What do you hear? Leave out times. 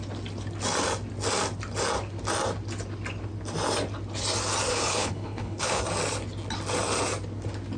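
Ramen noodles being slurped from bowls with chopsticks: a run of short, noisy slurps, with a few longer drawn-out ones.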